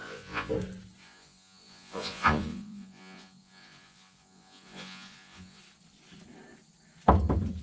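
Scattered metal knocks and clanks as a new coil spring is worked into its seat on a car's rear axle, with a heavier thump about seven seconds in, over a faint steady hum.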